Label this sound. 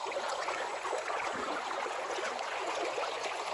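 stream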